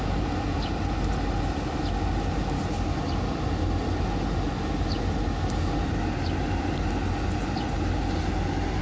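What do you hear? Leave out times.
Steady low background rumble, with scattered light clicks and taps of a smartphone and its cardboard box being handled.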